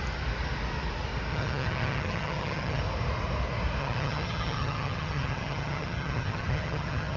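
Jet airliner engines heard at a distance across the airfield: a steady, even rumble and rush of noise.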